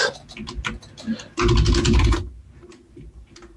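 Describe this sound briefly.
Typing on a computer keyboard.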